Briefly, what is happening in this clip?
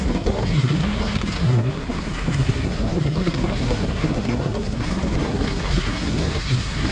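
Wind buffeting the camera's microphone while a mountain bike rides along a dirt trail, with the low, uneven rumble of the tyres and frame over the bumpy ground.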